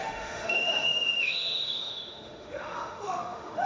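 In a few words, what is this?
signal tone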